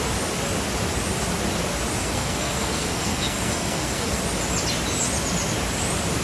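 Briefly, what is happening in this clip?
Small birds chirping.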